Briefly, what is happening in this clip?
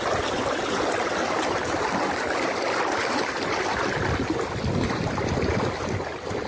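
Steady rush of a fast-flowing river, its choppy current washing along a rocky bank.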